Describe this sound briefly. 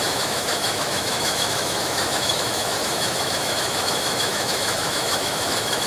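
Milk bottle plant's bottle-filling line running.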